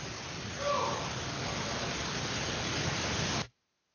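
Field recording played back: a heavy, steady hiss with one short voice-like call about a second in, which the recordist presents as a second, feeble-sounding voice after his own. The hiss cuts off suddenly near the end.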